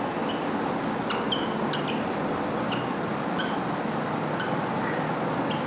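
Whiteboard marker squeaking against the board while writing: about nine short, high-pitched squeaks at irregular intervals, over faint room hiss.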